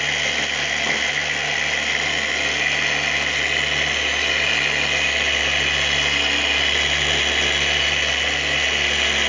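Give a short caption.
Random orbital polisher running steadily with wet sandpaper on it, sanding the faded outer layer off a plastic headlight lens.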